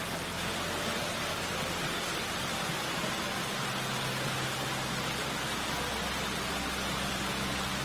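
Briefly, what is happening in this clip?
Water in a city plaza fountain splashing and rushing in a steady, dense hiss, with a low hum underneath.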